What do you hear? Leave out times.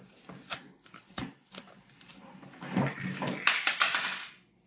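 Hard plastic housing of a portable jump starter knocking and clicking as its back cover is pried loose and lifted off.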